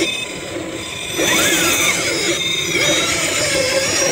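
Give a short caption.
RC rock crawler's electric motor and gear drivetrain whining at a high pitch as it crawls up rock. It cuts out and starts again several times as the throttle is let off and reapplied, with the pitch sliding up and down as the motor speeds up and slows.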